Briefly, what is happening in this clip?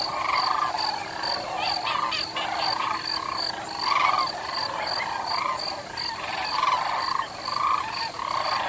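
Dense, continuous chorus of many overlapping animal calls from a flooded winter marsh, with a faint, steady, high-pitched pulsing note above it.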